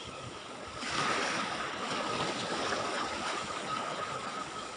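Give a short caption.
Surf washing onto the shore.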